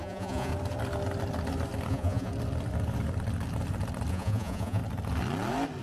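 Drag racing engines idling in the staging lanes, a steady low rumble. About five seconds in, one engine revs up and drops back.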